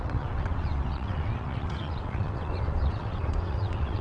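Several birds chirping and calling in many short, quick notes over a steady low rumble.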